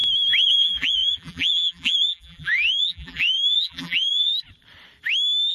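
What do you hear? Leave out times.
A handler's herding whistle giving commands to working border collies: a long held note.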